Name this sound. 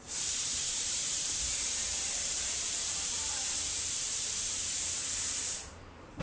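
hiss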